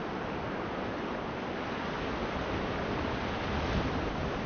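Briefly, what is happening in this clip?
Whitewater rapids rushing steadily, a continuous churning water noise heard from a canoe running the rapid.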